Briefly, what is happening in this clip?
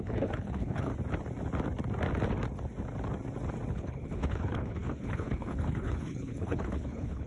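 Heavy wind buffeting on the microphone of a moving motorcycle, with the Honda Africa Twin's parallel-twin engine running underneath at a steady pace.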